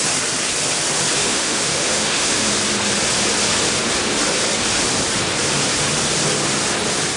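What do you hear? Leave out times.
Waterfall pouring down rockwork, a steady loud rush of falling and splashing water.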